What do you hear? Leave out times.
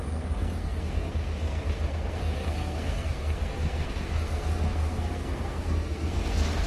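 Type 90 main battle tanks driving across the range: a steady low engine rumble, heard from a distance.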